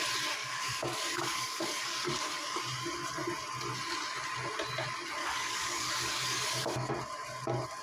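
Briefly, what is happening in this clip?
A wooden spatula stirring and scraping a sauté of eggplant, onion and tomato in a nonstick wok, with light taps and scrapes over a gentle sizzle of frying.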